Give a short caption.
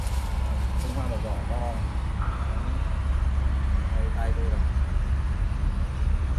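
A steady low rumble throughout, with a man's voice heard faintly and briefly a few times.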